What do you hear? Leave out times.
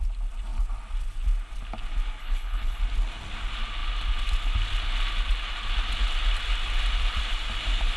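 Wind rumbling on the microphone of a handlebar-mounted camera and the hiss of a mountain bike's tyres rolling down a dry dirt trail.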